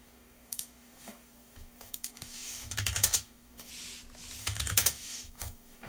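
Typing on an MSI GK50 Elite mechanical keyboard: a few scattered keystrokes, then two short runs of keys about two seconds apart.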